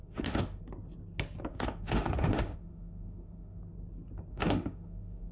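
Crackling clicks and rustles of a clear plastic zip-lock bag being handled as pieces of peeled cassava are put into it. The sounds come in three short clusters: about half a second in, from about one and a half to nearly three seconds in, and once more near five seconds.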